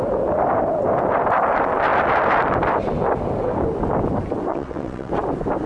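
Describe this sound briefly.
A train passing close by.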